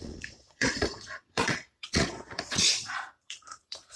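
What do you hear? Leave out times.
Close-miked eating: chewing and biting into steamed momo dumplings and buffalo meat, a run of irregular wet mouth noises of varying loudness.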